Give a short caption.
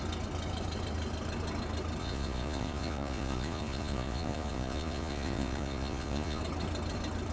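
1970 Plymouth Superbird's 440 cubic-inch V8 idling steadily through its twin exhausts.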